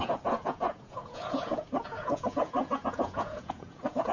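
Several chickens clucking as they feed, many short calls in quick succession.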